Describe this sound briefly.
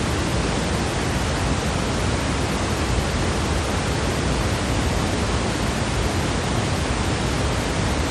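Steady pink noise: an even, unchanging hiss weighted toward the low end, with no variation.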